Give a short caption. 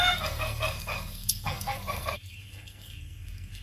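Chickens clucking and calling.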